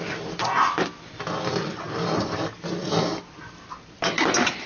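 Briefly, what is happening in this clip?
A metal ladle scraping and clinking in a wok, with scattered knocks.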